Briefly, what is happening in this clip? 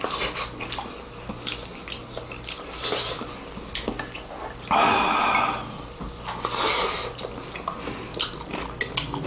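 Close-miked eating sounds: chewing and wet mouth noises from two people, with chopsticks tapping against bowls and plates.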